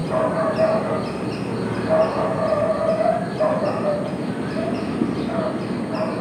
Evening recording on a more quiet south part of Goa